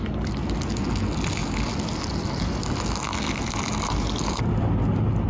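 Water poured in a stream into a glass bowl of dried shiitake slices, splashing for about four seconds before the pour stops; the shiitake are being soaked to soften them.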